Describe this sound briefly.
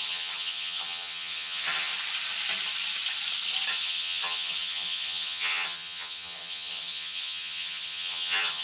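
Beef entrecote steak sizzling in hot foaming butter in a stainless steel frying pan while the butter is spooned over it to baste it. A steady high sizzle with frequent short pops and crackles throughout.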